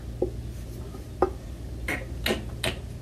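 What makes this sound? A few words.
mouth clicks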